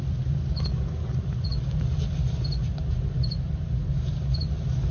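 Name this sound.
cricket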